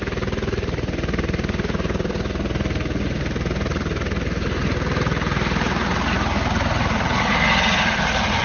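Tour helicopter flying low and close, its turbine engine and rotor making a loud, steady noise with a fast pulsing beat of the rotor blades.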